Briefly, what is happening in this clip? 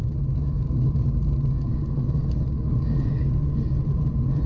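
Wind rushing over a bike-mounted action camera's microphone, mixed with tyre rumble on the road, as a road bike rolls along at around 30 km/h. The low rumble stays steady throughout, with a few faint ticks.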